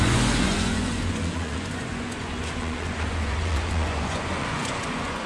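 Steady low rumble and hiss of a roadside wok stove and street traffic, loudest at the start. A few light clicks come near the end, a metal spoon against the cup as seasoning is spooned over the rice.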